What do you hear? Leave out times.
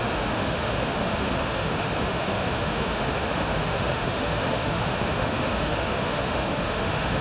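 Large waterfall in flood, a broad torrent of muddy water pouring over a rock ledge onto boulders: a steady, loud rushing of falling water that does not change.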